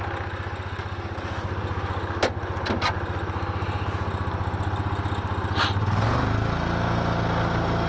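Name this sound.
UTV engine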